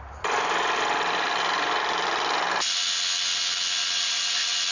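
Scroll saw running and cutting a blue G10 fiberglass handle scale, a steady, even noise that starts about half a second in; its low hum drops away around three seconds in while the higher cutting noise carries on.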